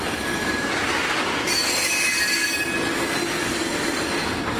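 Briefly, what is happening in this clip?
A freight train of tank wagons rolling past close by: a steady loud rumble and clatter of steel wheels on the rails, with short high-pitched wheel squeals breaking in again and again as the wagons take the curve.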